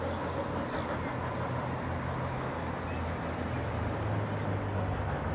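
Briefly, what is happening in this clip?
Distant narrow-gauge passenger train running along the line, heard as a steady low rumble with no clear exhaust beats.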